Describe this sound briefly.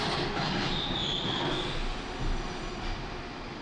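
Moscow Metro train heard from inside the car while running through the tunnel: a steady rumble of wheels on rail with a faint motor whine and some wheel squeal.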